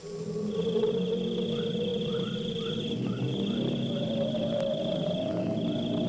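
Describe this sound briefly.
Film soundtrack night ambience.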